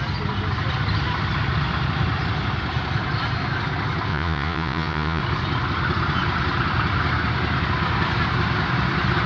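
PHA-20 diesel-electric locomotive's engine running as it hauls a passenger train slowly along the platform, a steady low rumble that grows gradually louder.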